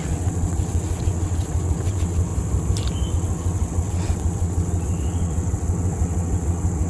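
Steady high-pitched chorus of insects, unbroken throughout, with a few faint clicks near the middle.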